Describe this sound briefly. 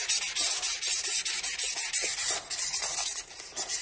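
Sandpaper rubbed by hand on a copper bowl to take off dark oxide.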